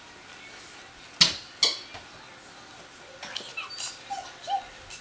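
Mini goldendoodle puppy giving two sharp yaps about half a second apart, then a few softer whimpers and yips.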